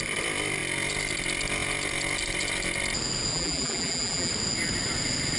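Small underbone motorcycle engine running steadily while riding along a dirt track. About three seconds in, the sound cuts abruptly to a rougher, more distant engine as a motorcycle approaches along a grassy track.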